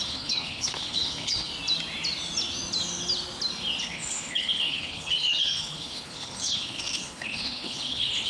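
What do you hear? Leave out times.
Woodland birdsong: several songbirds chirping and trilling at once, in quick overlapping phrases, over a faint steady outdoor background.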